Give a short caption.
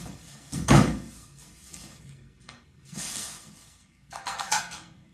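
Empty cardboard moving boxes being handled and set down: a couple of hollow thumps.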